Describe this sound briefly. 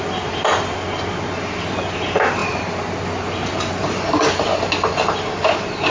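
Sharp clicks and knocks of a screw and tools being handled while mounting a plastic carburetor on a mower engine.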